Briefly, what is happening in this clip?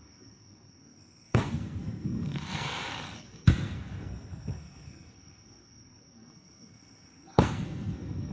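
Aerial fireworks shells bursting.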